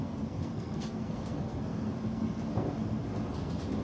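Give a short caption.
DB Class 425 electric multiple unit running, heard from inside the driver's cab.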